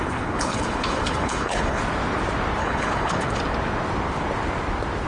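Steady street background of distant traffic, with a few short, sharp taps, the clearest just before two seconds in and again at about three seconds.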